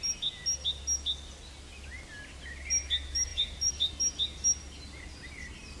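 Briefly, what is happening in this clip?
Garden songbirds chirping and singing, short quick runs of high notes repeated again and again.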